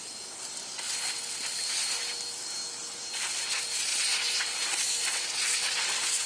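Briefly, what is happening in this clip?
Hammer driving a masonry chisel into concrete to chip out a spalled joint edge: rapid strikes that ring.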